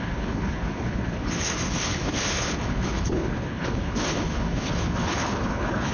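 Hands fitting a felt-covered floor panel into a small model camper shell: soft scraping and rustling of felt against the walls as it is pushed and smoothed down, with one sharp tap about three seconds in.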